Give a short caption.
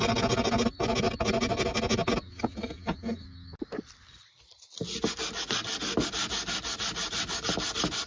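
Sandpaper rubbed by hand over a die-cast metal toy tractor casting in quick back-and-forth scraping strokes.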